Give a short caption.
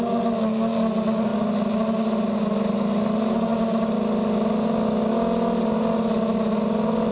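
Blade 200QX quadcopter's four brushless motors and propellers buzzing steadily in flight, heard from the camera mounted on the craft.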